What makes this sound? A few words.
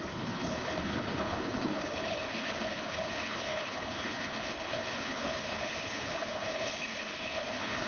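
train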